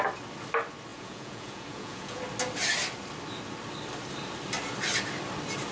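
Cinnamon-sugar banana slices sizzling on a hot flat-top griddle, with a metal spatula scraping across the griddle plate in several short strokes as they are lifted off.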